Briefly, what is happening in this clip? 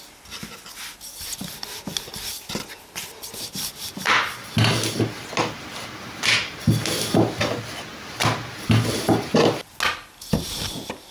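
Wooden rolling pin rolling out bread dough on a wooden board.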